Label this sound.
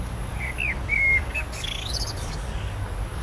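bird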